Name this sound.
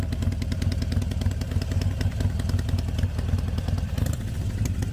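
motorcycle engine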